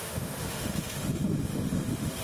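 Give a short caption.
Jeep Grand Cherokee's 3.7-litre V6 idling, with a steady hiss of air drawn in at the EGR tube. The hiss is a vacuum leak, which the technician puts down to some kind of O-ring in the tube, and it is raising the idle speed.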